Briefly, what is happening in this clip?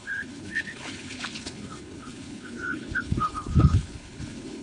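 A bird calling in a run of short, high chirps, with low thuds of footsteps on a dirt path.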